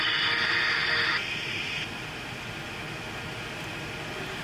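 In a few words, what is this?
background hiss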